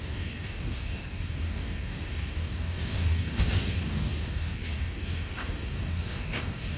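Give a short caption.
Empty coal hopper cars rolling past on steel wheels: a steady low rumble, broken by a few brief sharp metallic sounds from the wheels and rails.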